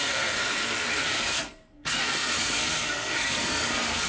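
Pedal-operated teddy-bear stuffing machine blowing stuffing through its nozzle into a bear: a steady rushing hiss that cuts out about one and a half seconds in and starts again about half a second later.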